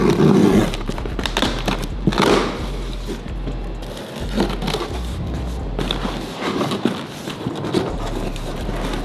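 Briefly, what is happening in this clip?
A cardboard shipping box being opened by hand: packing tape slit and torn, flaps pulled back, and the plastic wrapping inside rustled. A few sharp knocks punctuate it.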